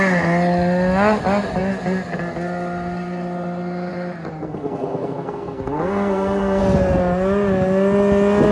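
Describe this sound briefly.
Race snowmobile's two-stroke engine revving hard in repeated bursts, its pitch rising and falling as the sled is driven up a ramp onto a pickup's tailgate.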